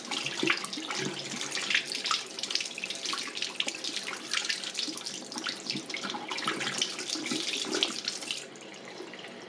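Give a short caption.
Waterfall-spout basin faucet running a steady stream into the sink.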